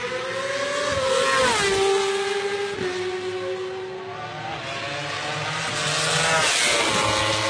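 Two Ducati MotoGP racing motorcycles passing at speed down the straight, about five seconds apart. Each has a high engine note that drops sharply in pitch as it goes by.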